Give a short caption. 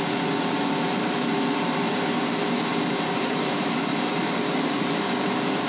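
Laser cutter running an engraving job: a steady mechanical whir and hum with several held tones, as its laser head sweeps back and forth over the work.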